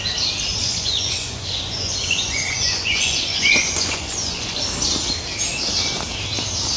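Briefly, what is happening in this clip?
Woodland songbirds singing and calling together, a dense chorus of short chirps and trills that never stops, over a low steady hum.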